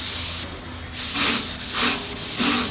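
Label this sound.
abrasive pad scrubbing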